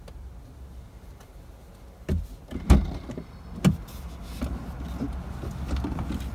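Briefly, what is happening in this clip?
Car passenger door unlatched and pushed open.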